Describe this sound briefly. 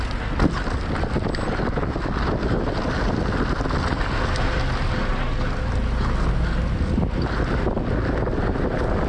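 Wind buffeting the microphone of a mountain biker's camera on a fast enduro descent. Steady rushing noise from the tyres on the trail runs through it.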